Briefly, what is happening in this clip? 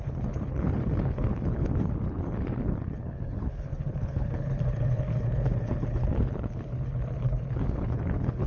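Onewheel XR electric board setting off and rolling over brick pavers at about 15 mph.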